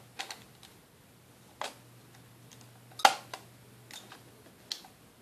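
A Nikon 1 lens being twisted onto the bayonet mount of a Nikon V1 camera body by hand: a handful of separate sharp plastic-and-metal clicks, the loudest about three seconds in.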